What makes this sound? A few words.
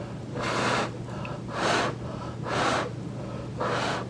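breath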